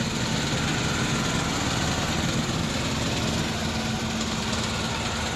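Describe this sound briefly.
Diesel engine of heavy road-maintenance machinery, a road grader, running steadily, with two short gaps of silence.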